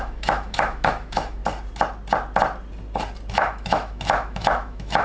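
Chef's knife julienning cucumber on a wooden cutting board: quick, even chopping strokes, about four a second, each blade stroke knocking on the board.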